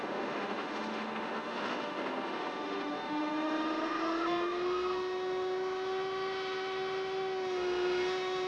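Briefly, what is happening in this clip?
Modified four-wheel-drive pulling truck's engine at full throttle, dragging a weight-transfer sled.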